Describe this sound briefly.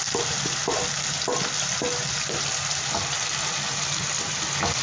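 Marinated chicken pieces sizzling in hot oil in a nonstick pan, with a wooden spatula stirring them and knocking and scraping against the pan in many short clicks.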